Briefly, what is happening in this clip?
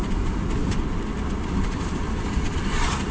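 Steady road rumble and engine hum of a car driving along a road, heard from inside the car.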